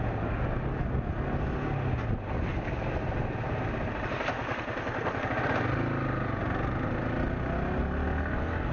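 Yamaha R15S's single-cylinder engine running under way, heard from on the moving bike over a steady rush of wind and road noise. The engine note rises and falls with the throttle and climbs for a couple of seconds about two-thirds of the way through.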